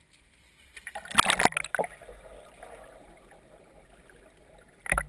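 Pool water splashing and sloshing against a waterproof camera at the surface of a swimming pool. A cluster of loud splashes comes about a second in, then a duller, muffled stretch while the camera is underwater, and more sharp splashes near the end.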